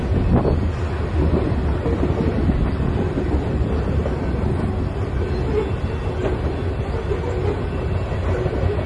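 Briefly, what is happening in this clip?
Long freight train of covered hopper cars rolling past: a steady rumble of steel wheels on rail, with occasional sharp clicks from the wheels.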